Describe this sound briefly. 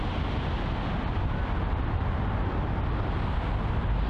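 Steady, unbroken outdoor noise of ocean surf mixed with road traffic.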